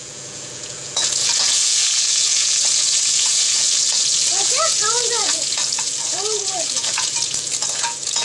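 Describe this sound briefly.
Mustard seeds and urad dal sizzling in hot oil in an aluminium pressure cooker.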